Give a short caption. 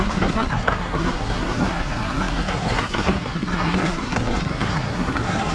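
Wind rushing over the microphone of a mountain biker riding down a trail, a steady low rumble mixed with tyre noise on gravel and small rattles and ticks from the bike.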